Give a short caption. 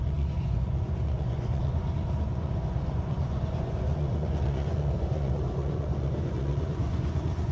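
Two diesel-electric freight locomotives, an EMD SD70ACu and a GE AC4400CW, running at full power up a heavy grade.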